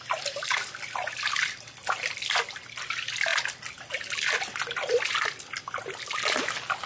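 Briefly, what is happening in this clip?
Small, irregular splashes and drips of water as a monkey paddles its hand in pool water.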